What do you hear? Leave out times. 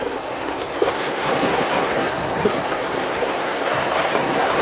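Water splashing and lapping, a steady wash that swells and ebbs.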